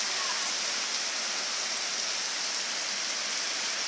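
Heavy typhoon rain pouring down steadily, a dense, even hiss with no let-up.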